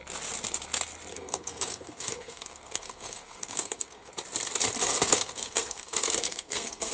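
Plastic bubble wrap crinkling and crackling as it is handled and unwrapped from a boxed part, loudest about four and a half seconds in.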